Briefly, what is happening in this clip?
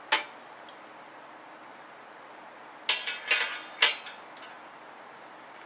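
Metal clinks and clacks as a stainless-steel insert plate and burner unit are set into a Snow Peak IGT Slim table's metal frame. The knocks come in short irregular clusters.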